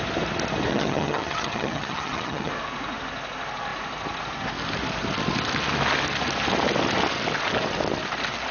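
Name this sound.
off-road vehicle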